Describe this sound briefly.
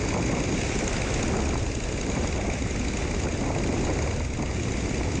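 Verner Scarlett 5Si five-cylinder radial engine running steadily at high power with its propeller, through the takeoff roll and climb, with a broad rush of air over the microphone.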